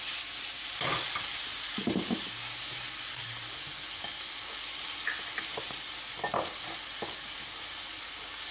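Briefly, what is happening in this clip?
Food sizzling steadily in a frying pan, with scattered knocks and scrapes of a utensil stirring against the pan.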